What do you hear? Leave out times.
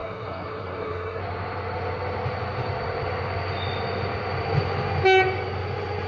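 Onboard sound of an HO-scale model SNCF BB 75000 diesel locomotive: the diesel engine running.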